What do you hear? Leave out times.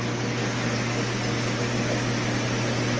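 Steady electric hum with an even hiss from the reef aquarium's running equipment, such as the circulation and return pumps, unchanging throughout.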